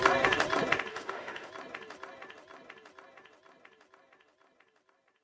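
A recorded man's voice over a regular clicking beat, fading out over about four seconds into silence.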